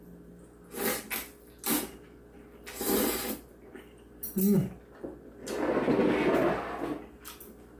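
A person eating mixed noodles with chopsticks: a series of short slurping and mouth sounds, a brief hum about four and a half seconds in, and a longer, louder stretch of slurping and chewing near the end.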